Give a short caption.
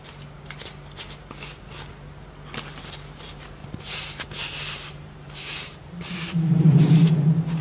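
Tissue paper rustling and crinkling as it is handled and pressed onto a glue-wet plastic box, in short scattered rustles, over a steady low hum.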